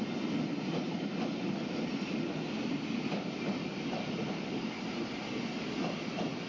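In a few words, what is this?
passenger train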